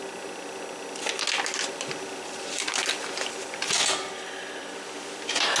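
A butter stick's paper wrapper crinkling in short spells as pats of butter are broken off and dotted over a dessert in a glass baking dish, with one sharp knock about four seconds in.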